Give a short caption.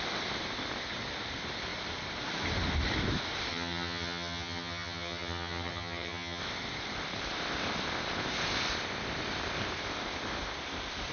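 Sea surf crashing and churning against limestone cliffs and into a narrow rocky inlet: a steady wash of breaking water.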